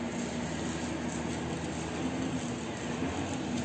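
Steady machine noise: a constant rumble with a low hum that drifts slightly in pitch.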